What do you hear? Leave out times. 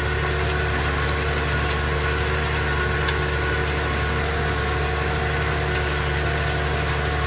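Tractor engine running steadily under load while pulling a mouldboard plough through the soil, heard from inside the cab as a constant low drone.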